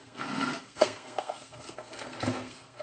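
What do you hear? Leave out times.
Handling noise from a plastic disco-ball light being picked up and turned over.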